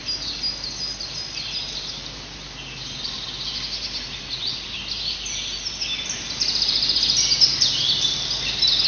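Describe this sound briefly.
Many songbirds singing at once, a dense chorus of quick chirps and trills that grows steadily louder, over a faint low held drone.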